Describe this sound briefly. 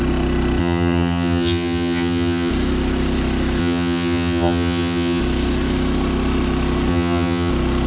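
Steak sizzling in a hot pan of potatoes on a grill.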